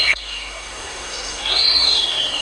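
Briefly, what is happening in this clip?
Birdsong added as a looped soundtrack.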